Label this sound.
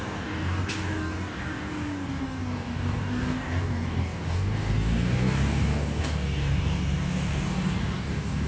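diesel engine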